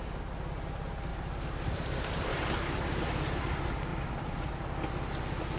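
A Ford Bronco's 2.7 L twin-turbo EcoBoost V6 drones low and steady at crawling speed while its front tire pushes through muddy creek water. The water sloshes and splashes around the wheel, growing louder about two seconds in.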